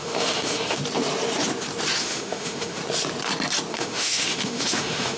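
Pokémon trading cards being slid, fanned and squared up in the hands: a run of faint, short rustles and flicks, busiest around the middle.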